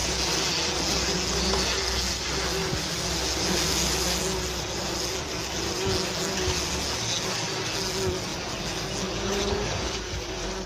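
Wasps buzzing steadily in and around their paper nest just dusted with insecticide powder: the colony is agitated and flying everywhere.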